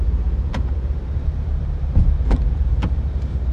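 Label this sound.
car door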